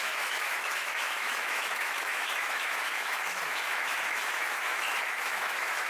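Audience applauding: a steady ovation of many hands clapping at an even level.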